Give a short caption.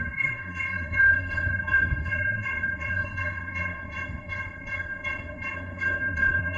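Railway level-crossing bell ringing steadily in a quick, even rhythm, over the low rumble of a train at the crossing.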